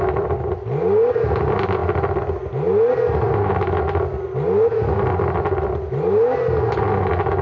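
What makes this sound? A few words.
car exhaust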